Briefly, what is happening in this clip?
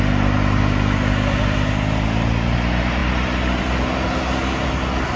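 Can-Am Ryker 900's three-cylinder engine running steadily.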